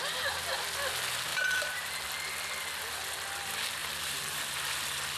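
Tuslob buwa, a pig-brain gravy, sizzling steadily in a hot pan at a street stall. A wavering voice is heard in the first second, and a short high tone with a few clicks comes about one and a half seconds in.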